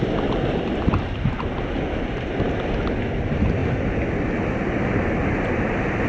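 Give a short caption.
Ocean surf breaking against rocks, with wind buffeting the microphone.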